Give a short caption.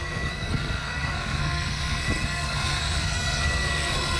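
Electric RC helicopter (a Goblin Kraken) flying with a steady high whine from its motor and rotor. It gets louder as it comes in to hover and land.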